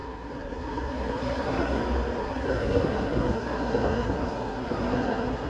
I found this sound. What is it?
Sound effects > Vehicles
tram-samsung-9
tram, tramway